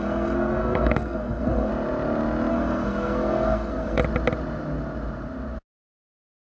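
Chevrolet Camaro SS 1LE's V8 engine and exhaust droning steadily as heard inside the cabin while driving, with a few brief clicks. The sound cuts off abruptly about five and a half seconds in.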